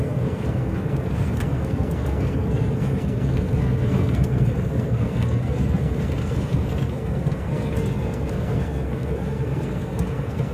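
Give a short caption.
Steady engine and tyre rumble of a vehicle driving along a sandy track, heard from inside the cabin.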